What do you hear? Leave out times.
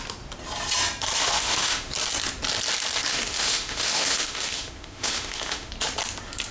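Parchment paper crinkling and rustling in irregular bursts as it is peeled and folded back from a slab of chilled chocolate fudge that is still sticking to it.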